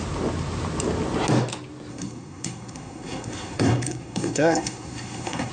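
A knife cutting through a Kydex thermoplastic sheet by hand. There are two sharp clicks, about a second in and about three and a half seconds in, with fainter scrapes and clicks between them.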